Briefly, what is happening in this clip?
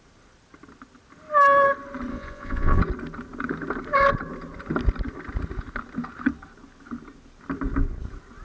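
Wind buffeting the microphone along with rolling noise from a ride on a handlebar-mounted camera.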